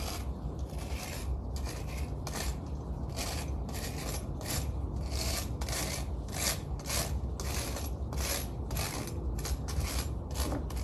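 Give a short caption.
Hand tool scraping weeds and grass out of the joints between brick pavers.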